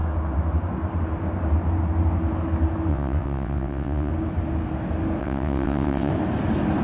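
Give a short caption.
Street traffic going by: a car passes.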